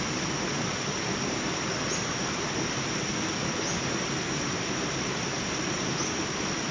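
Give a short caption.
A steady, high-pitched insect chorus over an even hiss.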